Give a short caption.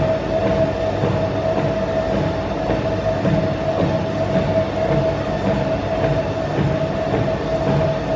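A steady mechanical rumble with a constant mid-pitched hum over it, even in level throughout.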